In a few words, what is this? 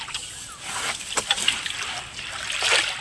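water splashing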